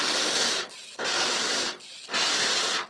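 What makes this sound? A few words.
water spray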